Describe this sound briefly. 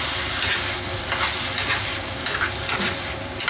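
Vegetables in sauce sizzling in a nonstick frying pan while a wooden spatula stirs and scrapes them.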